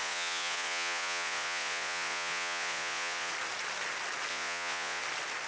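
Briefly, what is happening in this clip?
Audience applause.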